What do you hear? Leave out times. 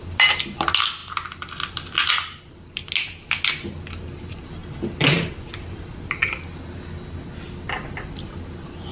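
Dungeness crab shells cracking and snapping as the legs are broken open by hand, a string of sharp, irregular cracks and clicks with quieter handling of shell and meat between them.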